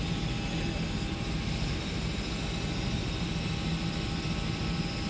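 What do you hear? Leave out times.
Robinson R66 Turbine helicopter in cruise, heard from inside the cockpit: a steady low rotor beat with several thin, steady whining tones above it.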